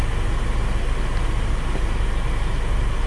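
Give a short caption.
Steady low background rumble at a constant level.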